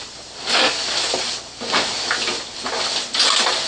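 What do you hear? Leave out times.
Metal clicks, knocks and light clinks as a drill press chuck is worked by hand to change the bit, with the motor stopped.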